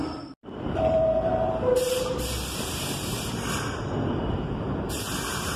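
An R62A subway car standing at the platform sounds its two-tone door chime, a higher tone then a lower one, over a steady rumble. Bursts of hissing air follow. Just before the chime the sound of a moving train cuts off abruptly.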